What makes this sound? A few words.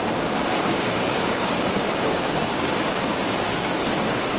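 rain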